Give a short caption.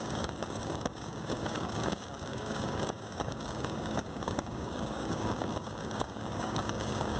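Vehicle travelling at speed on a highway: a steady rush of wind and road noise, with a faint low engine hum underneath.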